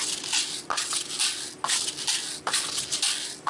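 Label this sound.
coffee beans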